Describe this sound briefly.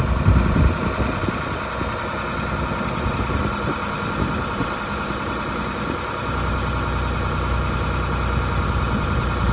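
Ford 555A backhoe loader's engine running steadily near idle while the backhoe boom and stabilizers are worked. The engine note shifts several times as the hydraulics take load.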